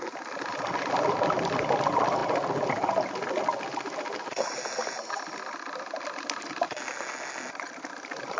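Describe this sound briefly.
Underwater recording of a scuba diver breathing.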